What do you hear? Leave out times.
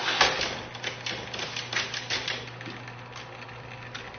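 Smith-Corona Coronet Automatic 12 electric typewriter being typed on: quick runs of sharp typebar strikes and slower single strikes, over the low hum of its motor.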